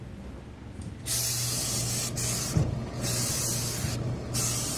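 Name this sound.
steam iron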